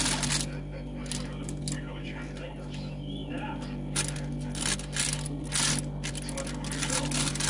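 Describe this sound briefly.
Plastic roasting bag crinkling in bursts as baked turkey pieces are turned over in it with a fork and a silicone spatula, with small clicks and scrapes of the utensils.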